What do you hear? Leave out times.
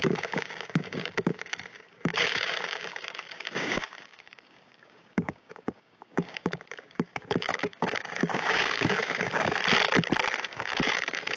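Gravel and rocks clattering and knocking through the steel nozzle of a Model 625 HD P hand dredge as it suctions up riverbed gravel, heard underwater: long stretches of dense rattling.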